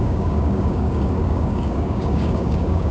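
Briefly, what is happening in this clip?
Steady low rumble of room noise in a lecture hall.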